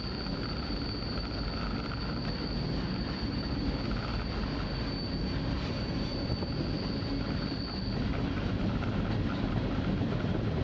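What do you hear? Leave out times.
Freight train running, heard from on board: a continuous rumble of wheels and cars on the rails.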